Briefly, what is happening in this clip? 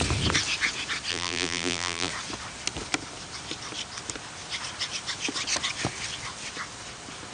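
A pug puppy and a Labrador retriever at play in the grass.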